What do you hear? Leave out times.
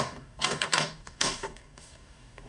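Tang safety of a Browning X-Bolt rifle fitted with a Timney trigger being pushed back and forth.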